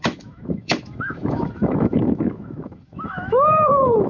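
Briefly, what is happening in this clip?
Snow geese calling: many short, high honks repeating and overlapping.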